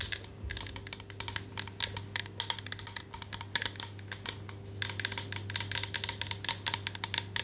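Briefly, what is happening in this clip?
Fast, dense tapping and scratching on an object close to the microphone, as an ASMR trigger, with short pauses between runs. A steady low hum runs underneath.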